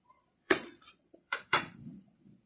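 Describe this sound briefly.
Eating sounds over a meal of snails in coconut milk with rice: scattered small clicks and ticks.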